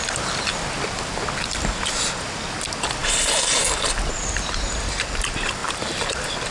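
Mukbang eating sounds from two people eating chicken and rice by hand: scattered small clicks of chewing and lip smacking, with a short hiss of breath about a second long a little past three seconds in, the loudest sound.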